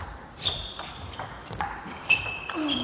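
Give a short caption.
Table tennis rally.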